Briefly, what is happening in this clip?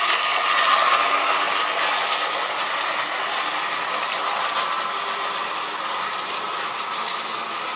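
Tri-ang or Lima model railway trains running on the track.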